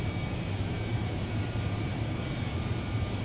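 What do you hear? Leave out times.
KORAIL Class 8200 electric locomotive moving slowly along the platform at the head of a passenger train, giving a steady hum with thin whining tones above it from its traction and cooling equipment.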